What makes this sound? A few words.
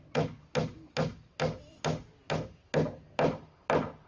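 hatchet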